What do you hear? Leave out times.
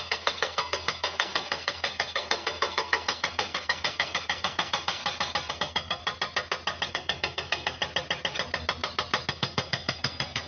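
Hydraulic rock breaker on a tracked excavator hammering a boulder in rapid, even blows, a hard metallic clatter over the diesel engine's steady low running.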